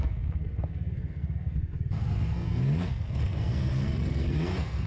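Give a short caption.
Enduro motorcycle engines revving, the pitch rising and falling over and over as the throttle is worked, with some clatter.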